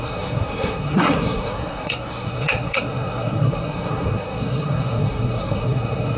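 Outdoor ambience from a window overlooking a car park: a steady low hum of distant traffic and faint high bird chirps. About half a second in there is a short loud rushing sound, followed by three sharp clicks.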